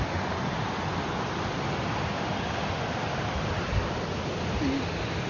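Steady rushing background noise without pitch, spread evenly from low to high, with a faint soft knock about three and a half seconds in.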